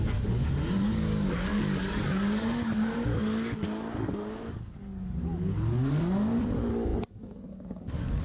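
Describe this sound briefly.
Car engines revving hard as cars pull away with wheelspin, the front tyres spinning and squealing on the tarmac; the revs rise and fall repeatedly.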